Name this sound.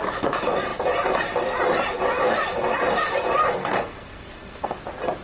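frying pan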